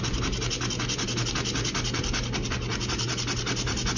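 A dog tag scraping the latex coating off a scratch-off lottery ticket in rapid, regular back-and-forth strokes. The sound is soft and steady.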